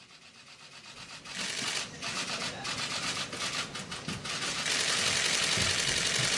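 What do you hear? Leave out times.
Many camera shutters clicking rapidly.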